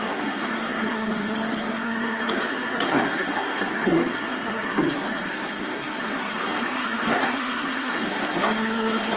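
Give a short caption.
Komatsu hydraulic excavator's diesel engine running, its note swelling and easing at intervals as the hydraulics work. Several sharp knocks and clatters of rock and rubble against the steel bucket.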